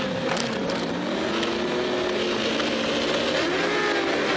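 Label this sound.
motorcycle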